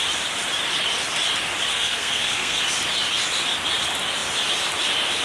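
Soft chirping of a group of small exotic finches in an aviary, over a steady high-pitched hiss.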